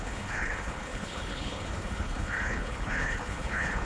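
A crow cawing faintly in the background: one caw about half a second in, then a run of three caws near the end, over a low steady hum.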